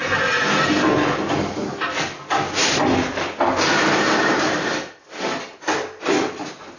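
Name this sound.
tile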